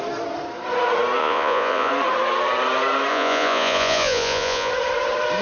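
Formula One race car engines at high revs, several engine notes climbing in pitch together as the cars accelerate. About three and a half seconds in, one car passes with a falling pitch and a rush of air.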